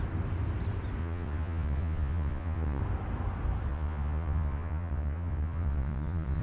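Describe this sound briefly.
Steady low rumble of wind buffeting the microphone.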